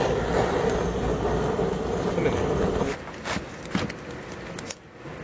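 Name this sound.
torch, knife chopping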